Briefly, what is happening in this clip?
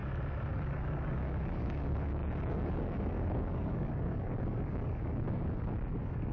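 Motorcycle on the move.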